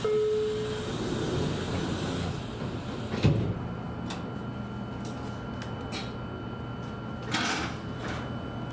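JR Kyushu 813 series electric train's doors closing: a short steady tone over a hiss of air from the door gear, then a single thump about three seconds in as the doors shut. Another short hiss of air follows near the end.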